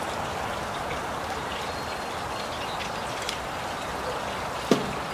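Grey-headed woodpecker pecking at suet on a birch-log feeder: a few faint taps and one sharp knock about four and a half seconds in, over a steady rushing background noise.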